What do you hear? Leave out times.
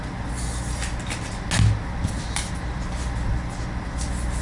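Clear plastic trading-card holders being handled and set down.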